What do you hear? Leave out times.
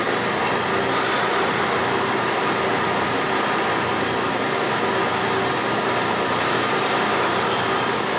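Grob 4V-18 vertical band saw running, its blade cutting through a white plastic block fed in by hand: a steady sawing noise over a constant whine from the machine.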